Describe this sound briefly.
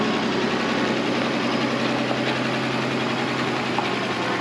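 Newly installed engine of a Chevrolet G-506 military truck running as the truck drives across gravel.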